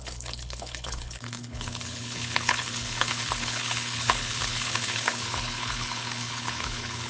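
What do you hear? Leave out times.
Chopped collard and broccoli greens sizzling in hot bacon grease in a frying pan as handfuls are added, with scattered crackles and pops.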